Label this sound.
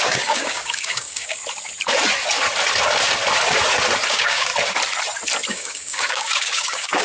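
water splashing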